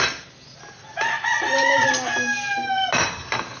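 A rooster crowing once, a single drawn-out call of nearly two seconds that drops in pitch at the end. Before and after it, a metal utensil strikes the wok with two sharp clacks.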